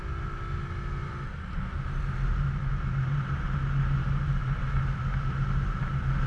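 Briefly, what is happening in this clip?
Bajaj Boxer CT 100's small single-cylinder four-stroke engine running steadily as the motorcycle rides through city traffic.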